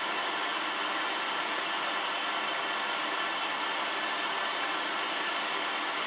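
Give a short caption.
A thick aluminium block being sanded flat by hand, rubbed back and forth on sandpaper over a flat plate.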